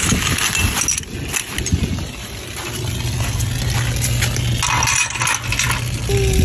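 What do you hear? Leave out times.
Galvanised steel trailer-jack parts and bolts clinking and knocking as they are handled and fitted, in a few short clusters of sharp clinks over a steady low hum.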